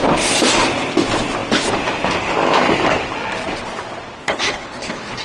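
Handling noise: rustling with a scatter of light clicks and knocks, and a brief hiss a little under half a second in.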